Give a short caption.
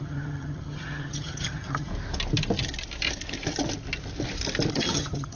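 Scattered knocks, clicks and clatter from handling gear and the caught barramundi on a small boat's wooden floor, over a steady low rumble.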